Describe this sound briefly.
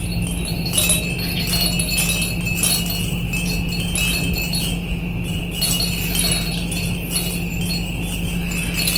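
Small bells and rattles in hanging puppy-gym toys jingling and tinkling in irregular clusters as the puppies bat and tug at them, over a faint steady hum.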